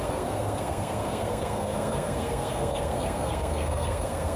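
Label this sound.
bird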